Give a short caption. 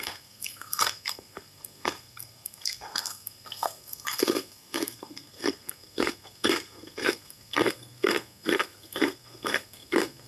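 Someone chewing small pieces of kitchen sponge close to the microphone.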